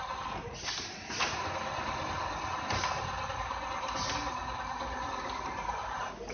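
Automatic template sewing machine running: a steady motor whine with several sharp clacks, the first about a second in and others around three and four seconds.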